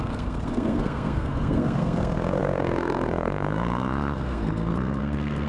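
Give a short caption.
KTM 300 EXC's single-cylinder two-stroke engine under way off-road, its pitch rising and falling as the throttle is opened and closed. A few sharp knocks and clatters come in between.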